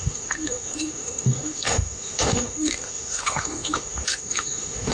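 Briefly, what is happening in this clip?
Close-up eating: chewing and gnawing meat off a bone, with scattered small clicks and soft knocks of a fork in a plastic bowl. A thin, steady, high insect tone runs behind it.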